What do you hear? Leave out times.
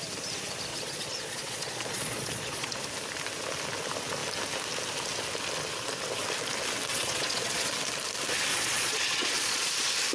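Onions, green chillies and peas sizzling in hot oil in an aluminium pot.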